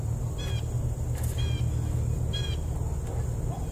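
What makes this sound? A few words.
chicken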